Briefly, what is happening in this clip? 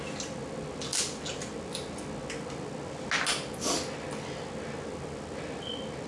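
Snow crab leg shells cracking and snapping as they are broken open by hand.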